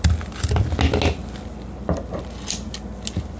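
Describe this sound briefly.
Foam slime packed with small polystyrene beads being squeezed, stretched and pulled apart by hand, giving faint, irregular crackles and tearing sounds.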